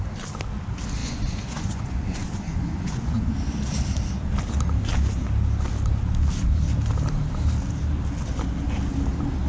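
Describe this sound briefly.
Footsteps at a steady walking pace on a concrete walk strewn with leaves and yard debris, each step a short sharp scuff.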